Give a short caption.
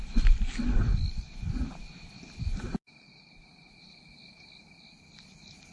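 Insects trilling steadily, a continuous high buzz.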